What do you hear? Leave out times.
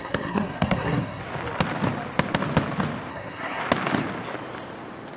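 Aerial fireworks shells bursting, heard as a series of sharp, irregular bangs.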